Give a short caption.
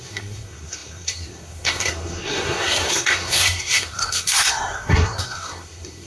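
Clicks, scrapes and rustles of hands handling a small plastic potentiometer and its wiring on an electric backpack sprayer.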